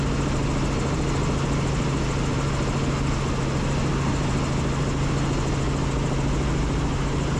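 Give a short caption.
Helicopter in flight: steady rotor and engine noise with a constant low hum that holds the same pitch throughout.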